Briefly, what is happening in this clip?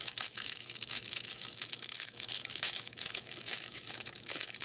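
Cellophane wrap crinkling and tearing as it is pulled off a stack of Topps baseball cards.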